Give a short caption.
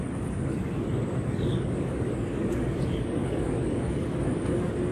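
Steady low outdoor rumble.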